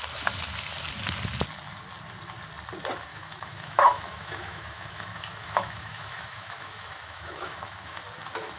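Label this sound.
frying vegetables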